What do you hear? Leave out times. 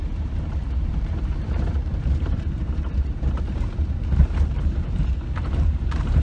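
Suzuki Jimny on the move, a steady low rumble of engine and road noise with scattered creaks and knocks from the body.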